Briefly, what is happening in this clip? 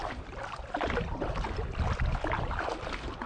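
Sea kayak being paddled across open water: paddle strokes splashing and water washing along the hull, with wind rumbling on the microphone in gusts.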